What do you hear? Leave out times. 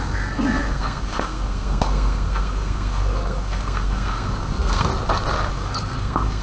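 Distant voices over a steady outdoor background hiss.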